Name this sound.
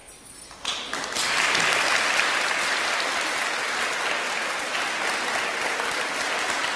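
applause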